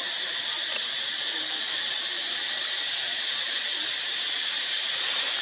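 Steady, high-pitched drone of an insect chorus in the forest, unchanging throughout, with a faint click about a second in.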